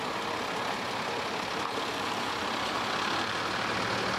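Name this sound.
lorry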